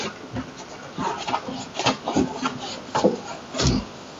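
Plastic rubbing and scraping with a few light knocks as a float valve's nut is hand-tightened from inside a plastic water tank, an arm working through the tank's top opening.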